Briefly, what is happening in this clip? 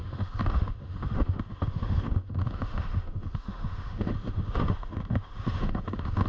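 Skis scraping over packed snow.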